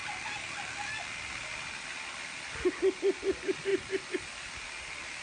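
Cordless reciprocating saw running steadily as it cuts into a tree trunk. About halfway through, a quick run of eight short, loud, low pulses comes at about five a second.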